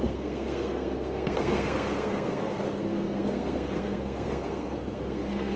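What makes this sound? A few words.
scrub brush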